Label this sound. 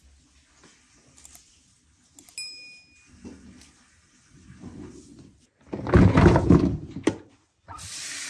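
water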